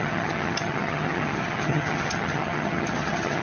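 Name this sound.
fan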